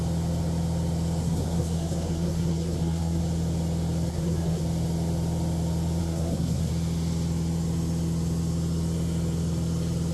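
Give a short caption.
A light aircraft's piston engine and propeller running steadily at cruise, heard from inside the cockpit with rushing airflow noise over it.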